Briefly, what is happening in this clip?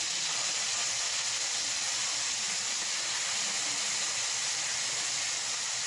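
Food frying in hot oil in a pan on a gas stove, a steady loud sizzle.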